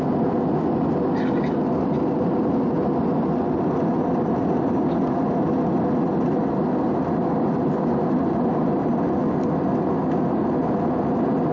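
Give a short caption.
Steady cabin drone of an Airbus A320-family jet airliner in flight: engine and airflow noise.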